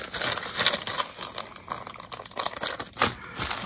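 A small clear zip-top plastic bag crinkling as it is handled, a run of irregular crackles.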